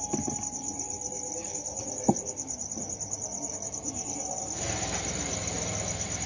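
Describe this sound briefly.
A thin rolling pin rolls dough out on a floured board, with two light knocks.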